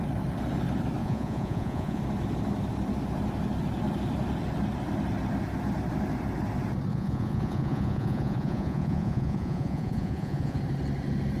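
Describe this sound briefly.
Belarus tractor's diesel engine running steadily, driving a PTO-powered wheat straw reaper that cuts stubble and blows chopped straw through its spout: a dense, even machine drone.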